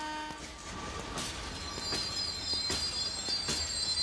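Passenger train moving at a station platform: a low rumble with a wheel clack about every three-quarters of a second, and a high wheel squeal coming in about halfway. A steady held tone cuts off just under a second in.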